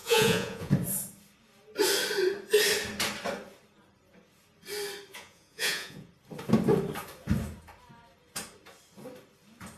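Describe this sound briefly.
People's voices talking and exclaiming in short bursts, with a door being opened.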